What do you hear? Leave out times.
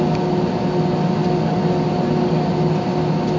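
Steady drone inside an airliner cabin as it waits on the ground with engines running, a hum holding a few constant tones under a hiss of air.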